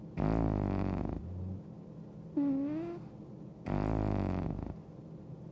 Sound effects > Animals
Cat snoring
Originally recorded to play for my vet, got told it's just old age so decided to clean it up and upload. Snoring starts off quite strong, but softens up a little as it goes on.
domestic, cat, snoring